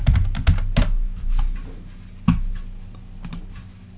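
Computer keyboard typing: a quick run of keystrokes in the first second, then a few separate clicks, the sharpest about two and a half seconds in.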